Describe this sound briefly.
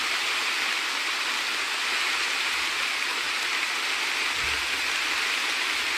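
A loud, steady, even hiss that starts abruptly and holds unchanged throughout, rushing like heavy rain or falling water.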